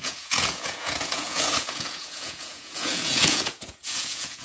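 Wrapping paper being torn and crinkled as a gift is unwrapped, in a few long rips, the loudest about three and a half seconds in.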